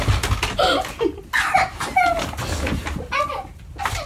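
Indistinct children's voices in short exclamations rather than clear words, over low handling rumble, with a thump about a third of a second in.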